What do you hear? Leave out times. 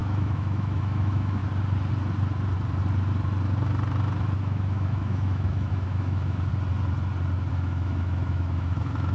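Royal Enfield Classic 350's single-cylinder engine and exhaust pulling steadily under way, breathing through a DNA Stage 2 performance air filter, a deep low note that the rider finds a little more bassy than with the stock filter.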